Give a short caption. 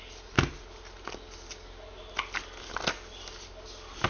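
Tarot cards handled on a table: a handful of sharp taps and knocks as the deck is gathered and squared.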